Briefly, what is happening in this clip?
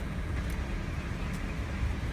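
Steady low rumble in an Airbus A320 cockpit while the airliner taxis after landing: the engines at idle and the rolling airframe, with a few faint ticks.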